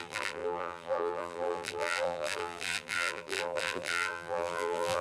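A pet animal whining in many short, high, repeated calls, mixed with sharp clicks and rustles of handling.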